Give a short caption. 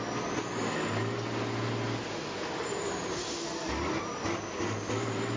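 Tatra 815 trial truck's diesel engine running at steady revs while the truck works through a muddy water trench.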